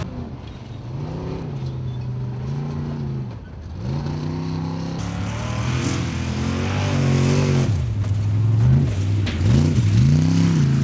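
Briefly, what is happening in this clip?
Off-road racing buggy's engine revving hard, its pitch climbing and dropping again and again as the throttle is worked.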